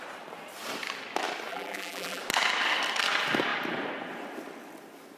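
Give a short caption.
Ice hockey shooting drill: sharp cracks of pucks off sticks and into goalie pads, a dozen or so spread irregularly.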